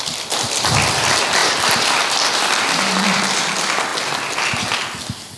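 Congregation applauding, a fairly faint spread of many hand claps that dies away about four and a half seconds in.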